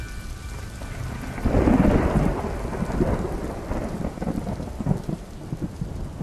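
Steady rain with a clap of thunder breaking about two seconds in, its low rumble crackling and rolling on while slowly easing.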